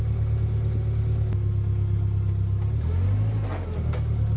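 Komatsu forklift engine running steadily while the forks lower a load of stone toward a pickup bed. The engine note shifts about two and a half seconds in, with a few knocks, and a short falling squeak comes near the end.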